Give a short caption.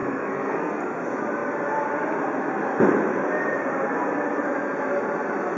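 Street ambience at a busy pedestrian crossing: a steady wash of crowd voices and traffic noise.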